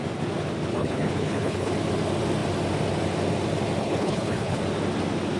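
1972 Ford F-250's engine idling steadily through its dual exhaust.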